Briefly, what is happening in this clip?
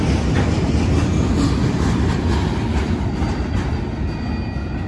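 Arizona Eastern Railway freight train of boxcars rolling past at low speed: a steady heavy rumble of wheels on rail with scattered clacks over the joints.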